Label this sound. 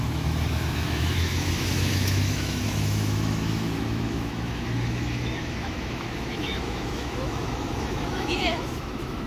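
bus engine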